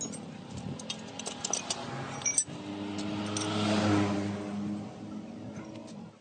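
A motor vehicle engine running close by, growing louder to a peak about three and a half seconds in and then fading, as if driving past. Light metallic clinks of spanners on the gearbox parts sound throughout, with a sharp clatter of metal just before the end.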